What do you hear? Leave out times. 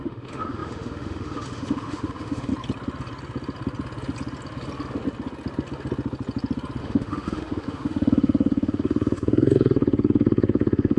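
Quad bike (ATV) engine running on a rough trail.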